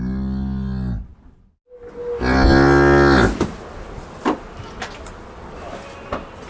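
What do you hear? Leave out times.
Cattle mooing.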